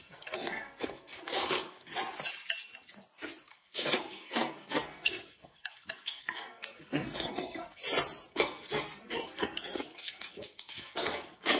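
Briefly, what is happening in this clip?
Close-up eating sounds: noodles slurped and chewed, with chopsticks and a spoon clicking and scraping against plates in quick, irregular strokes.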